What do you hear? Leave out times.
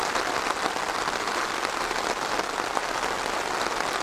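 Steady rain falling: an even, unbroken hiss of many drops, with no let-up or change in strength.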